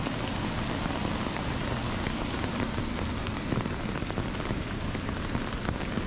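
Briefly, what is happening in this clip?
Heavy rain falling steadily: a dense, even hiss with individual drops ticking through it.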